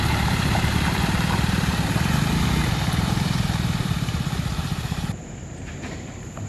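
An Eicher lorry's diesel engine runs close by as the truck drives slowly over a potholed, muddy road, with a motorcycle passing about halfway through. About five and a half seconds in, the sound cuts abruptly to quieter, distant traffic.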